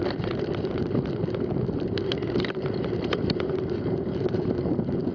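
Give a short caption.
Mountain bike ridden at speed: wind rushing over the camera microphone and steady tyre rumble on a dirt track, with scattered rattling clicks from the bike.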